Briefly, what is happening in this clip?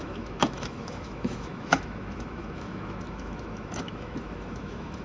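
Irregular sharp clicks and taps, about eight of them.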